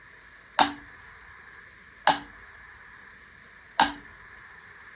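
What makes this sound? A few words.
metronome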